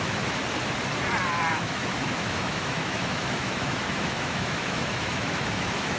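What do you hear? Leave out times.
Steady rushing of a mountain creek running close by: an even, unbroken water noise.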